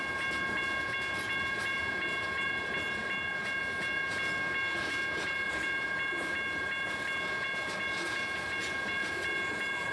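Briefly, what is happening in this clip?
Open hopper and gondola freight cars rolling past close by: a steady rumble of wheels on rail with faint clicks, over a steady high squeal of several held tones from the wheels on the curving track.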